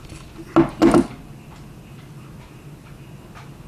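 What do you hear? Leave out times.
Hand crimping tool for Dupont pins handled on a desk: faint rustling.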